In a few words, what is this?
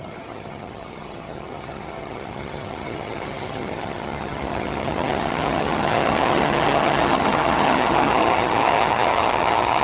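freight train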